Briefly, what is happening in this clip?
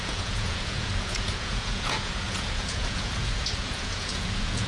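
Steady rain of a thunderstorm, with scattered sharp ticks of drops striking a surface.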